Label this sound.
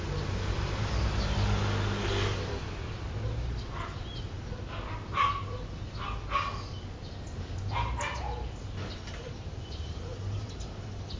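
dog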